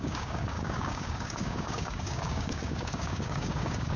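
Footsteps of a person and a dog crunching on a gravel path at a brisk pace, a quick irregular patter over a steady low rumble.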